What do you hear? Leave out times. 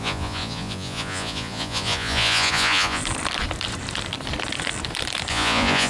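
Plastic soft-bait packets crinkling and rustling in the hands as a soft-plastic crappie bait is taken out and threaded onto a jig.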